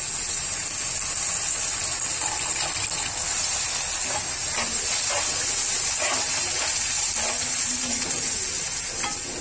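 Tamarind water pouring into a hot pan of fried onion-tomato masala with a steady sizzle, then a metal ladle stirring and scraping it through the masala.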